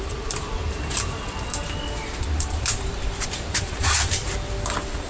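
Goods and plastic being handled on shop shelves: a few short clicks and rustles, the longest a little over three and a half seconds in, over a steady low rumble.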